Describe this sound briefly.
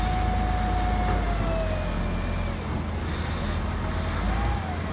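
Wheel loader's diesel engine working hard, its revs and a high whine rising and falling as it lifts and tips loads of sand. Two sharp knocks come late on.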